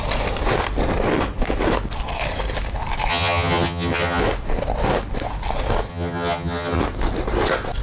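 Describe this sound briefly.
Soft freezer frost ice being bitten and chewed, a dense run of crisp crunches and crackles, bite after bite.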